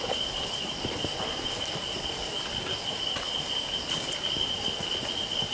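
Insects trilling in one steady, high, unbroken tone, with the soft footsteps of several hikers on a dirt forest trail underneath.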